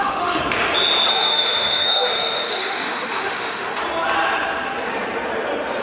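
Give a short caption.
Futsal match in an echoing sports hall: the ball thuds off feet and floor against a constant murmur of voices.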